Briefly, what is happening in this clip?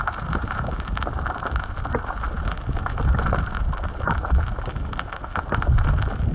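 Muffled water noise picked up by a submerged camera.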